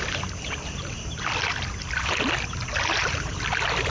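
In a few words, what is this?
footsteps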